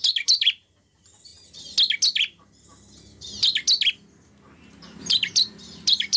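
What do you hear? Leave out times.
Bar-winged prinia (ciblek) calling.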